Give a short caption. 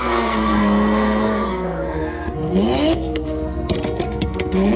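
BMW E46 drift car's straight-six engine held at high revs with tyres squealing and skidding.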